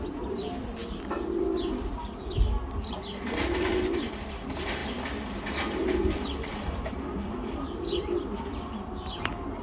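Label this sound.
pigeon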